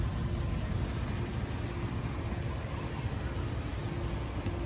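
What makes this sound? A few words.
pickup truck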